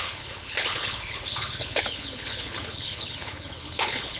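A plastic comb scratching through hair and scalp in a few separate short strokes, with faint bird chirps behind.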